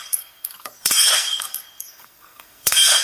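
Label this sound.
suppressed pistol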